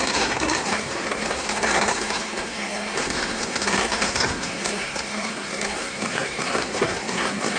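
Electric hand mixer running steadily, its beaters clattering and scraping against the stainless steel bowl as they cream soft butter with sugar.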